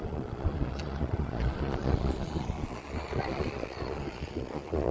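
Wind buffeting the microphone in gusts, with a steady outdoor rumble underneath.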